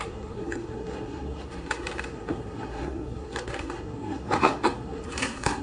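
Claw hammer prying and knocking at a nailed wooden box: scattered small clicks, scrapes and creaks of wood, with a few louder knocks about four and a half and five and a half seconds in.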